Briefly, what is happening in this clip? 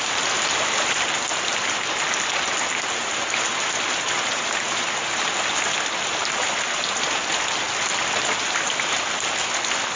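Steady rain: an even hiss of falling rain dotted with countless small drop ticks, unchanging throughout.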